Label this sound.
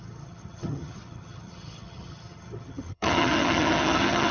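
hair dryer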